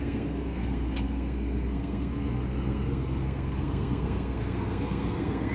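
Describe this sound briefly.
Diesel engine of heavy road-construction machinery, a grader or vibratory roller, running steadily.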